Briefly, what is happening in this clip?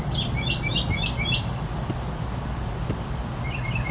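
A small bird singing outdoors: a quick run of about five high chirps.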